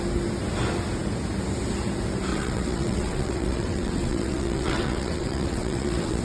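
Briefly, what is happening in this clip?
Steady running noise of factory machinery on an automated packing line, a constant hum with a steady low tone and a few faint soft knocks.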